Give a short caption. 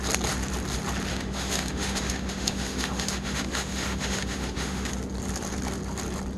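Disposable plastic gloves crinkling as hands press and roll kimbap of rice and seaweed on a plastic cutting board, with dense fine crackling throughout over a steady low hum.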